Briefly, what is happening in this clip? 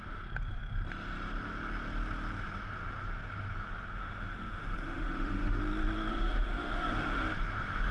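Pit bike's small single-cylinder engine running under way, revving up several times as it pulls through the gears, with wind rushing over the helmet-mounted microphone.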